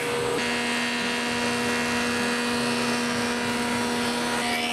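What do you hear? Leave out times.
Powermatic 180 thickness planer running loud and steady as boards are fed through and planed.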